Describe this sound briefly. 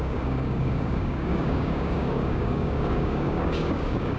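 Motorcycle engine running steadily under way, with wind rushing over the microphone.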